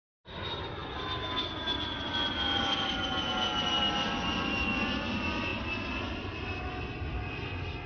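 Airplane engine noise: a steady rumble under a high whine that slowly falls in pitch, starting suddenly about half a second in.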